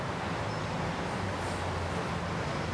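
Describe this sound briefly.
Steady hum of city traffic heard from high above the streets, with a low rumble under it.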